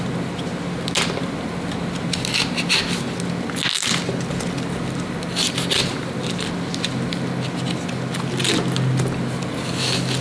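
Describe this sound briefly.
Oil sizzling in a stone kadai.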